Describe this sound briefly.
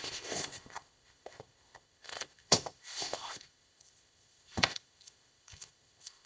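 Washi tape being pulled from its roll and pressed along the seam of kraft-paper pages, with paper rustling, scratchy rubbing and occasional clicks and taps as the paper is handled.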